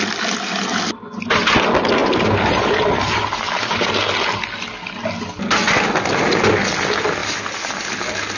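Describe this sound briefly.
Twin-shaft shredder's blades crushing and tearing full aluminium drink cans, with metal crunching and fizzy cola hissing and splashing as it sprays out. The sound breaks off abruptly and picks up again several times.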